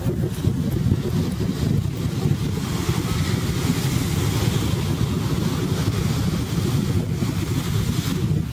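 Waves breaking and washing up on a sandy shore, a steady hiss, under a heavy rumble of wind on the microphone.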